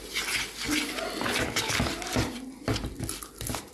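Metal spoon stirring and scraping thick flour-and-water batter in a plastic bowl: irregular soft clicks and wet squelches, with one sharper knock a little past halfway.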